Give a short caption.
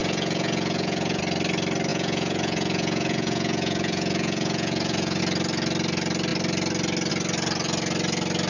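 Small inboard engine of a pumpboat (motorized outrigger bangka) running steadily under way.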